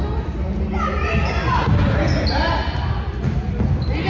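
Voices calling out and a basketball bouncing on a hardwood gym floor, echoing in a large gymnasium, with a sharper thud about two seconds in.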